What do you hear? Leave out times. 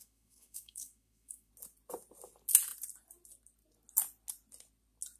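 A person eating tortilla chips from a bowl of taco soup, crunching and chewing.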